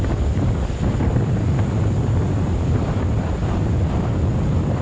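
Strong storm wind buffeting the microphone as a steady low rumble, over rough, choppy waves splashing against a seawall.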